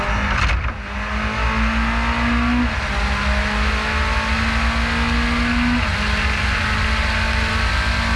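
Race car engine heard from onboard under hard acceleration, with steady wind and road rumble. There is a sharp crack about half a second in, then the revs climb, drop at an upshift, climb again, and drop at a second shift near two-thirds of the way through.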